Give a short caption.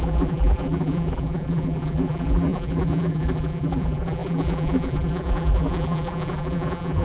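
KTM Duke 390's single-cylinder engine running at highway speed, speeding up to about 130 km/h and easing back, under a steady rush of wind on the microphone.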